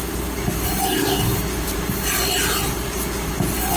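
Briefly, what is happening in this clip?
Kitchen knife blade drawn along a paddle strop charged with 2-micron CBN emulsion.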